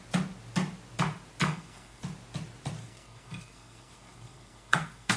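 Sharp knocks on the hollow aluminium casing of a Tesla P85D front drive unit, struck by hand rather than with metal tools, to break the inverter section loose. A run of about five evenly spaced knocks is followed by fainter ones, a pause, then four more quick knocks near the end.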